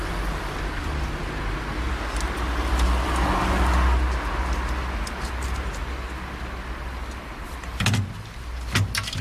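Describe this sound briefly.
Street traffic: a car running close by.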